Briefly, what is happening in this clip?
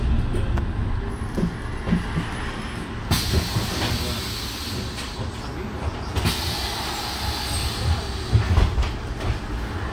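Cabin sound of a Woojin Apollo 1100 electric city bus in motion: a steady low road and drivetrain rumble with rattles from the body and fittings.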